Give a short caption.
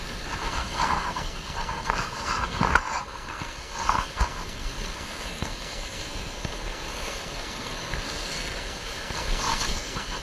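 River rapids rushing and splashing around a canoe running through whitewater.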